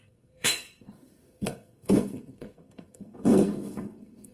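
Four sharp knocks and clatters of hard tools and parts being handled on a lawnmower engine. The loudest comes about three and a half seconds in and rings on briefly.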